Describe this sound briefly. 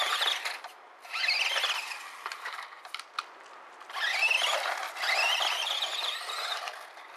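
Brushed electric motor and drivetrain of a 1/18-scale HPI Maverick ION MT RC monster truck whining in repeated bursts of throttle, the pitch rising as it speeds up on each run.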